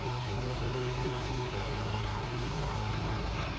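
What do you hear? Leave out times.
A small engine drives a hydraulic log splitter, running steadily. Over it come sharp cracks and splintering as western hemlock rounds split on the wedge.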